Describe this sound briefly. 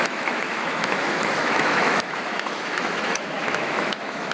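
Church congregation applauding.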